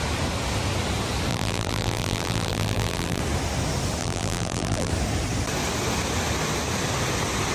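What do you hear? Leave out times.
Waterfall spilling down a rock face: a steady, loud rush of falling water.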